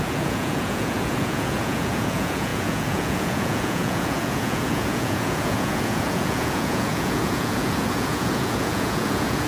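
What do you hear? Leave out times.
Storm-swollen creek in flood, its muddy water rushing over a low weir and down rocky rapids: a steady, even rush of water that grows gradually louder.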